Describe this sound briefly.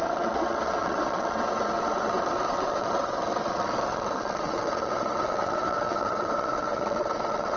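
Buffalo No. 16 floor drill press running, a steady motor hum and whine with the bit drilling into a metal bar held in a vise.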